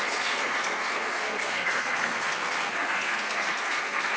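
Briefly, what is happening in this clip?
Audience applauding: many people clapping at a steady, even level.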